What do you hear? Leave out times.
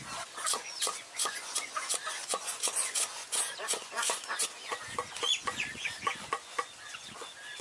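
Cleaver chopping green onions on a wooden cutting board.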